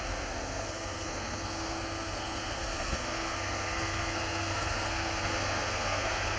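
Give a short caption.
Crawler bulldozer's diesel engine running steadily as the dozer works and pushes soil, with a deep hum.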